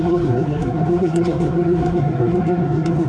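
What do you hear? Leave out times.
Airbus A321 engines at taxi power heard from inside the cabin over the wing: a steady drone with a strong humming tone over a low rumble. Faint scattered clicks and rattles run through it.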